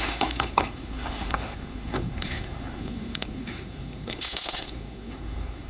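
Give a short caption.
Sprinkles, glitter and small beads being shaken out of small containers onto slime in a glass bowl: a series of short rattling, pattering pours with scattered clicks.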